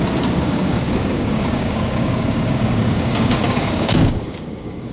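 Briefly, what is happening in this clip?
Scania R450 truck's 13-litre straight-six diesel idling steadily.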